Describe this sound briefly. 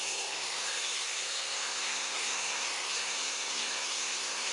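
Angle grinder with a wire cup brush scrubbing rust off a steel knife blade: a steady motor whine that wavers slightly in pitch as the brush loads against the metal, over a constant hiss of wire on steel.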